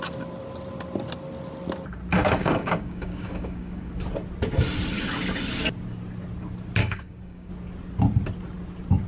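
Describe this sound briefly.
Kitchen prep sounds of strawberries being hulled and put into a glass mug: scattered clinks and taps of a knife, spoon and glassware.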